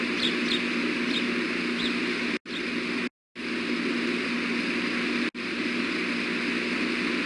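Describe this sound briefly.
Steady hum and hiss of road traffic picked up by an osprey nest cam's microphone.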